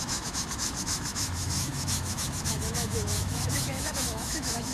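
Flat mop scrubbing wet paving tiles, a rubbing sound in a quick, even rhythm of back-and-forth strokes.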